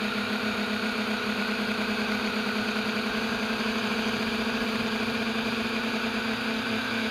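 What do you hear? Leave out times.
Electric motors of a tricopter running steadily in flight, a constant low hum with a higher overtone.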